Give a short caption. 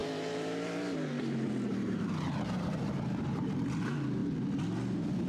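Rock bouncer buggy's engine revving hard, its pitch climbing and falling with the throttle.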